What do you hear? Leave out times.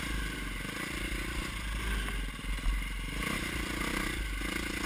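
Orange KTM dirt bike's engine running under changing throttle while riding a rough forest trail, with rattling and clatter from the bike over the bumps.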